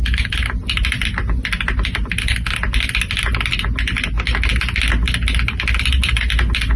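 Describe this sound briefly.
Typing on a D84 V2 75% gasket-mount custom mechanical keyboard with an aluminium plate and KTT Strawberry linear switches lubed with Krytox 205g0.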